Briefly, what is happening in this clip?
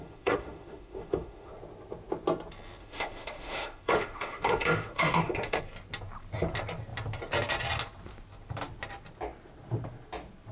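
Irregular clicks, scrapes and rubbing as a coiled metal spring retaining band is stretched and worked round a washing machine's rubber door seal on the lip of the drum.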